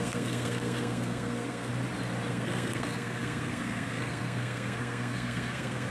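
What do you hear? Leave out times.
Steady low mechanical hum over a constant background hiss, unchanging throughout.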